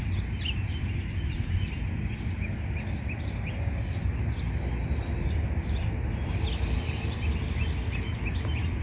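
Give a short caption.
Outdoor ambience.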